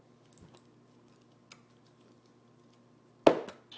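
A disposable bowl knocked down onto a tabletop: one sharp knock about three and a half seconds in, then a smaller one just before the end, with a few faint clicks before.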